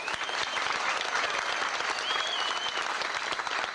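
Crowd applauding: dense, steady clapping from many hands after a speech.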